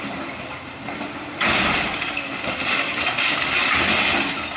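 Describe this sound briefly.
Komatsu tracked excavator's diesel engine and hydraulics running steadily as its bucket tears into a wooden building. Timber and debris break and fall in a series of sharp crashes.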